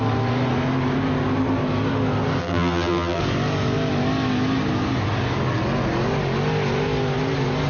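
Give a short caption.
Dirt-track race cars' V8 engines running at racing speed on the oval, their pitch wavering up and down as they go through the laps.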